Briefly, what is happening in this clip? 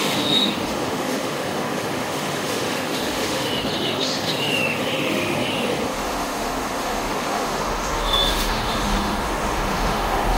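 Small birds chirping in short, scattered calls over steady outdoor background hiss.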